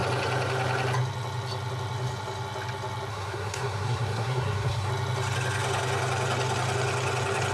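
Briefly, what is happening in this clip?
Scroll saw running, its blade chattering up and down very fast as it cuts notches into a small wooden block for sprocket teeth.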